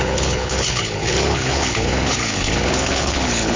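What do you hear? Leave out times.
Backpack brush cutter engine running under load while cutting grass and brush, its speed rising and falling repeatedly, with many sharp ticks of debris striking the cutter. The engine has the rough "snoring" (ngorok) note that the owner is asking about, without knowing its cause.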